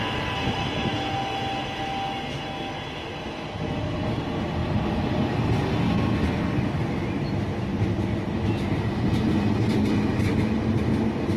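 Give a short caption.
TGV Duplex double-deck high-speed train rolling past the platform.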